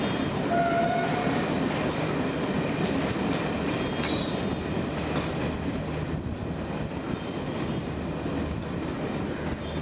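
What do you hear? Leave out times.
Indian Railways Yuva Express passenger coaches running past on the tracks, a steady continuous noise of wheels on rails.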